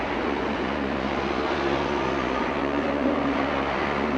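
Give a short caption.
Street traffic: a city bus and cars driving past, a steady road and engine noise with a faint engine drone that comes and goes.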